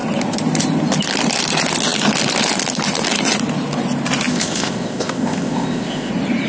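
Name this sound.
plastic bag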